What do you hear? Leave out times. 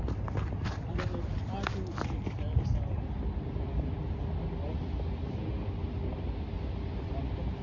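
Outdoor ambience: a steady low rumble of wind on the phone's microphone, with faint, indistinct voices in the distance.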